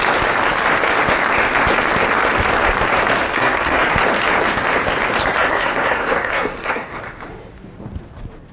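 Audience applauding, many hands clapping together, then dying away from about six and a half seconds in.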